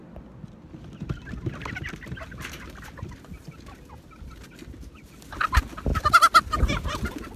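Chickens clucking as they come out of the coop, with a louder burst of squawking and wing-flapping about five and a half seconds in.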